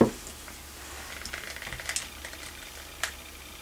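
Light clicks and taps of hands handling lace trim and picking up a hot glue gun on a craft table, with one sharper click just after the start.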